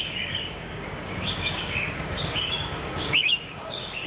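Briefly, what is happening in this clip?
Red-whiskered bulbul singing.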